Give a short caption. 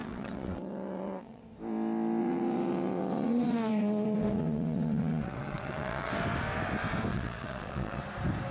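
Rally car engines at full throttle, revving up through gear changes.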